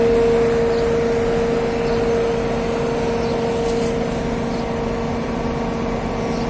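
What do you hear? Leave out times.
Heavy crawler crane running under load while hoisting, a steady machine hum with a constant high whine from its engine and hoist drive.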